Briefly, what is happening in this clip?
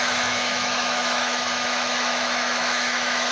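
Handheld heat gun blowing steadily, an even rush of air with a constant motor hum and whine, heating plastic pieces to soften them for fusing.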